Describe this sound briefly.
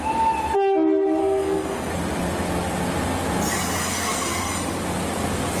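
Northern Ireland Railways diesel multiple unit running through the station on a curve.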